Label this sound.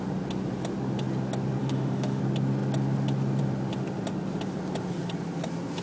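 turn signal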